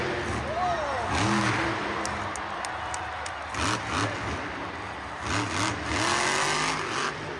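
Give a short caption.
Grave Digger monster truck's supercharged engine revving hard as it drives the dirt course, its pitch rising and falling.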